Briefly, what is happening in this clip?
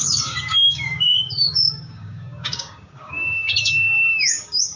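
Caged SRDC Bali and tledekan gunung songbirds singing against each other in a duel: clear held whistles that slide at the ends, mixed with quick high chirps and fast trills.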